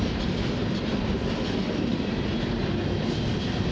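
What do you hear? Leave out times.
Freight train rolling along, heard from aboard one of its cars: a steady, loud rumble of steel wheels on the rails.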